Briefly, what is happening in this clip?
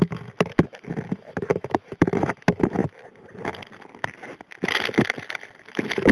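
Model 625 HD P hand dredge's steel nozzle suctioning river gravel under water.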